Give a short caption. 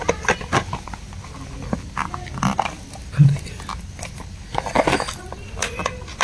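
Fingernails picking and scratching at the clear seal sticker on a small paperboard earphone box, with irregular clicks, crinkles and taps from the box being turned in the hands.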